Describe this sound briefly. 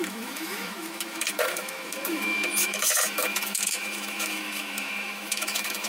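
Scattered light clicks and taps of small parts and a cable being handled on a panel, over a faint steady background hum.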